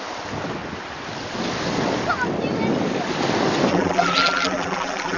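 Small waves washing onto a shingle beach, a steady hiss, with wind buffeting the microphone. A few faint distant voices call out in the middle and near the end.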